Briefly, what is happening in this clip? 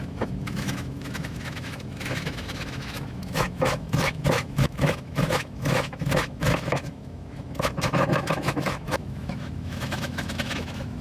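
Chef's knife cutting an onion on a wooden cutting board.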